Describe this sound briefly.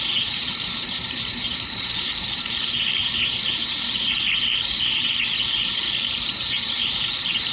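Stryker SR-955 ten-meter transceiver's speaker putting out a loud, steady, harsh rushing noise while receiving on 27.561 MHz. It is an odd interference signal drifting down through the frequencies, which the operator takes for something more than ordinary atmospheric noise.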